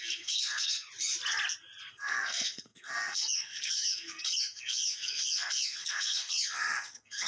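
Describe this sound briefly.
A pair of Alexandrine parakeets squawking and chattering in rapid, near-continuous runs of short, high calls, with brief pauses.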